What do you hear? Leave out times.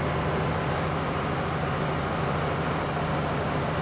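Diesel engine of a loaded semi-truck heard from inside the cab, a steady low drone mixed with road noise while cruising along.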